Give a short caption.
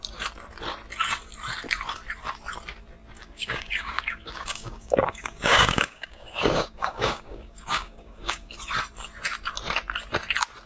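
Crunching as bites are taken out of a porous, rainbow-coloured block of frozen ice and chewed: a dense run of crisp crunches.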